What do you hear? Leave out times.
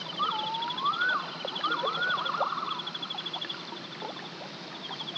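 Pond-side wildlife sounds: a high, rapid trill repeated in short runs.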